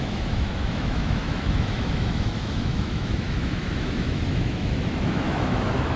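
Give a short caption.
Ocean surf washing on the shore, with wind buffeting the microphone.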